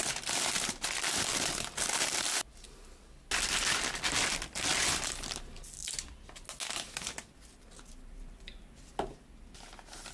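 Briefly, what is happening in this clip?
Clear plastic packaging bags crinkling and rustling as gloved hands unwrap a router and its power cable, in several spells with pauses between.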